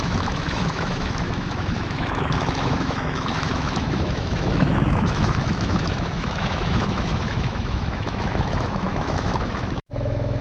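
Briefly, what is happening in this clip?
Wooden river longboat under way: its motor running at a steady pace, with water rushing along the hull.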